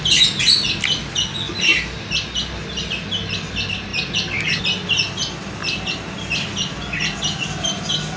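Small aviary birds (budgerigars, lovebirds and chicks) chirping: many short, high chirps following one another at an uneven pace, over a faint low steady hum.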